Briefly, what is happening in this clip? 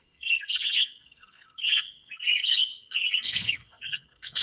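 A flock of budgerigars chattering and warbling in bursts of rapid chirps, with short pauses between.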